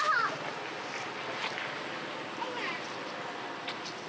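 Baby macaque squealing: a loud burst of high, wavering cries in the first half-second, then a few fainter cries, over a steady outdoor hiss.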